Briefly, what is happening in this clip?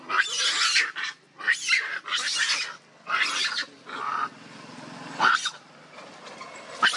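Long-tailed macaques screaming during a fight.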